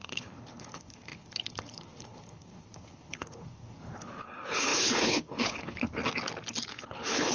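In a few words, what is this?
eating noodles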